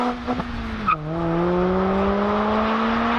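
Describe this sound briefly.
Mazda MX-5 ND's 2.0-litre four-cylinder with cams and a full sport exhaust (header, race cat, middle and end silencers) accelerating hard through the gears. Revs climb in each gear.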